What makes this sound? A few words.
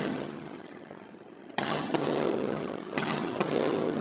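firework cake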